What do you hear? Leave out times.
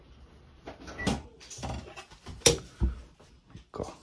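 Scattered knocks and clicks of a kitchen knife and a daidai bitter orange being handled and cut on a wooden cutting board.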